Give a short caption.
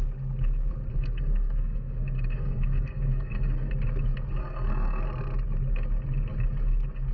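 Wind rumbling over the microphone of a handlebar-mounted action camera on a mountain bike riding a dirt track, mixed with the rolling noise of knobby tyres.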